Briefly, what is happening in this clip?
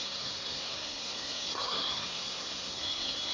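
Rushing, turbulent water of a river in spate, churning in rapids over a stony bed.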